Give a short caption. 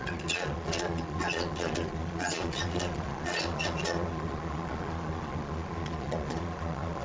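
Engine idling steadily.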